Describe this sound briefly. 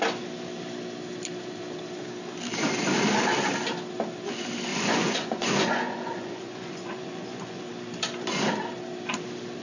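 Juki industrial flatbed sewing machine stitching in several short runs, pad-stitching canvas, over a steady hum, with small clicks between the runs while the fabric is turned and repositioned.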